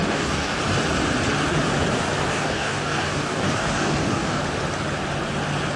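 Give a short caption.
Small sea waves breaking and washing over shallow sand: a steady surf wash, with a faint steady low hum underneath.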